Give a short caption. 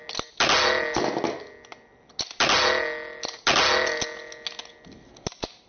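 Hard plastic toy blocks clicking and snapping together on their magnets as a toy engine is assembled.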